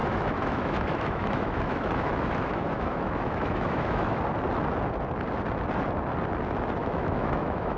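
Loud, steady wind buffeting the microphone at the bow of a tour boat under way.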